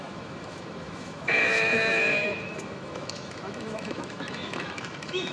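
Competition scoreboard buzzer sounding once, a steady pitched tone lasting about a second: the signal that the taekwondo bout's time has run out.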